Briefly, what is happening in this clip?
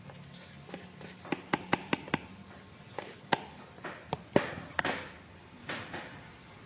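Sharp taps and knocks from handling a plastic mixing basin with flour in it.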